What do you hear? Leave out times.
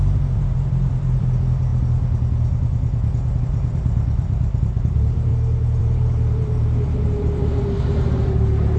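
1954 MG TF's four-cylinder engine running at a steady idle just after a cold start.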